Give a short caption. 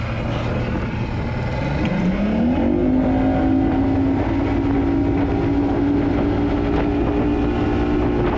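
Bass boat's outboard motor throttling up.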